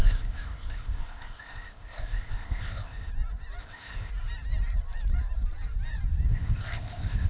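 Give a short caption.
A large flock of snow geese calling overhead, a dense, unbroken chorus of overlapping honks.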